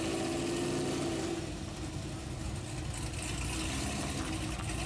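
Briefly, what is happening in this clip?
Corvette ZR1's supercharged 6.2-litre V8 idling through its quad exhaust, with a deep, steady note.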